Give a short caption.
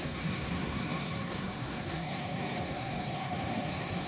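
Dual-head laser cutting machine running steadily: a constant whir and hiss with a hum and a thin, steady whine as its laser heads move across the sheet.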